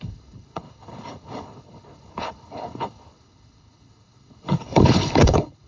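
Scattered soft rustles and scrapes, then a loud scraping rub lasting about a second near the end: handling noise of the camera being moved and pressed against fabric or fur.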